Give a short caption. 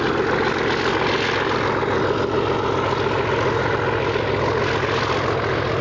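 Class 37 diesel-electric locomotive's English Electric V12 engine running under power as it hauls a train of hopper wagons past: a loud, steady engine drone.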